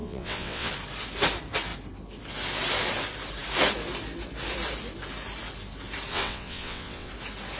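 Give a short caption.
Rustling and scattered clicks of clothes and hangers being handled, with faint voices in the background.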